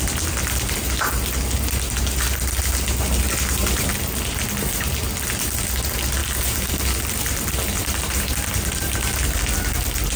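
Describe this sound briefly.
A crowd of field mice husking and chewing unhulled rice grains, a steady dense crackle of many tiny clicks, with a low hum underneath.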